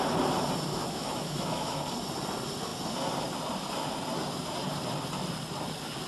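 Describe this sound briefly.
Fiber laser marking machine running as it marks a board.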